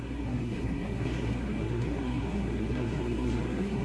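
Steady low rumble and hum of background room noise, even throughout with no speech.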